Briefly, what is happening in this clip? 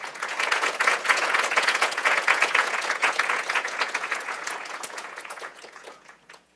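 Audience applauding.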